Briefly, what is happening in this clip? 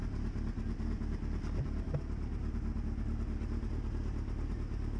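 Honda CBR600 sport bike's inline-four engine idling steadily.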